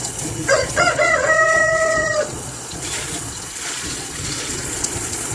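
A rooster crows once, about a second in: a few short broken notes, then a long held note lasting about a second. Underneath it, a garden hose sprays steadily onto a dog's wet coat.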